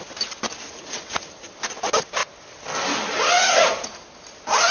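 Vinyl fabric cover of a tent-style 3D-printer enclosure rustling and ticking lightly as it is pulled over its pipe frame, then a zipper pulled in one long rasp about three seconds in and a shorter one near the end.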